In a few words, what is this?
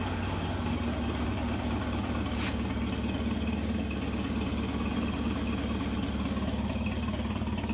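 car engine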